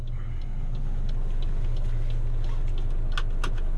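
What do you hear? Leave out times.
Garbage truck's diesel engine idling, with traffic passing close by on a wet road.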